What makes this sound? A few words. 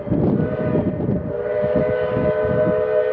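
steam whistle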